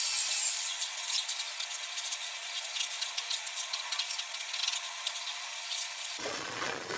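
A metal spatula scrapes and stirs thickening milk against the bottom and sides of a hard-anodised metal kadai, with a repeated rough rasping. It is the scraping done while reducing milk to khoya, to keep the thickened milk from sticking and burning.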